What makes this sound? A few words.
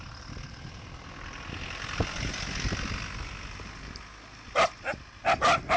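dog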